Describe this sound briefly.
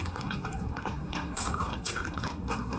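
Close-miked eating of braised beef oxtail: chewing and sucking the meat off the bone, with crunchy bites of raw cucumber, heard as scattered sharp clicks and crunches over a steady low hum.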